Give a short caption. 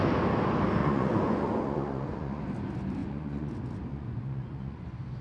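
A vehicle passing by.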